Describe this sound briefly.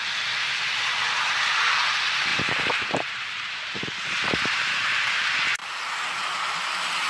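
HO scale model freight trains rolling along sectional track, the cars' wheels making a steady rushing rattle.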